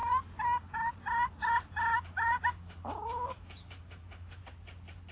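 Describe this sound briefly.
Domestic hen calling: a rising note.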